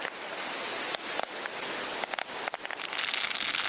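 Ocean surf and wind on the microphone, a steady rushing hiss that swells louder about three seconds in, with a handful of sharp pops in the first three seconds.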